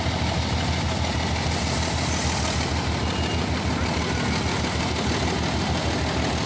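Diesel locomotive running loud as it passes close by, with a fast, even low pulsing beat, over the idling of motorbike engines.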